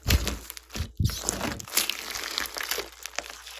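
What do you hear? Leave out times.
Glossy slime full of foam beads being squeezed, kneaded and stretched by hand, giving a dense run of crunchy crackles and sticky squishes.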